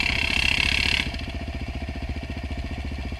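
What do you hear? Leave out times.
Quad bike engines running at low revs as they crawl up a rocky trail, a steady low pulsing throughout.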